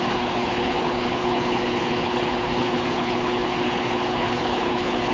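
A fan running steadily: an even whirring hiss with a low, steady hum.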